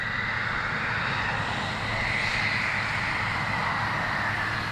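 Jet aircraft engine noise: a steady roar with a high whine that drifts slightly up and down in pitch, over a low steady hum.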